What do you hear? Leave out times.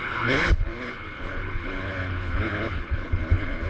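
KTM 200 XC-W two-stroke dirt bike engine running under load, its pitch rising and falling as the throttle is worked over rough trail, with a heavy low rumble of wind on the helmet microphone.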